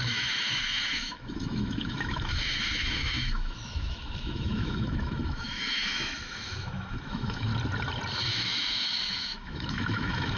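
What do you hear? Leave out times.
Scuba diver breathing through a regulator underwater.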